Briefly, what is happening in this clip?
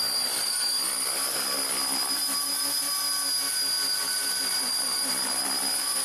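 Electric Titan T-Rex 450 RC helicopter hovering, its motor, main gear and rotor giving a steady high-pitched whine.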